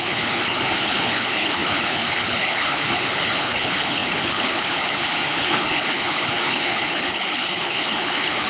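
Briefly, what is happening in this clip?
Warbird radial piston aircraft engines running steadily and loudly, with no change in pitch or level.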